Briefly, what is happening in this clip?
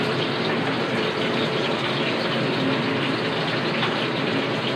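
Steady rushing noise from the stove: the range hood fan running and shrimp sizzling in a hot wok, with light scrapes of a spatula on the pan as the shrimp are tipped out onto a plate.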